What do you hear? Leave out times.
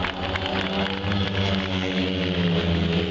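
Four speedway bikes racing around the track, their 500 cc single-cylinder methanol engines making a loud, steady, blended drone that rises and falls slightly in pitch.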